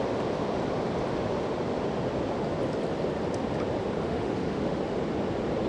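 Fast river water rushing steadily past, the current strong with snowmelt.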